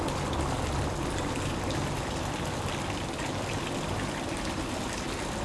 Artesian well - Artesian Well
A artesian Well in the Heart of Ulm. Recorded with a tascam dr680 und a nt4
12 July 2012, ~12:00